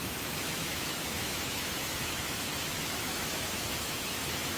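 A steady, even rush of water from a curtain of water pouring into an indoor water park pool.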